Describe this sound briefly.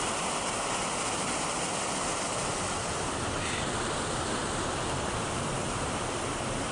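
Steady rush of a mountain stream pouring over rocks at a small waterfall about a metre high.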